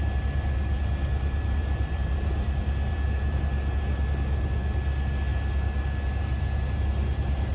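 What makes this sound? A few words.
engine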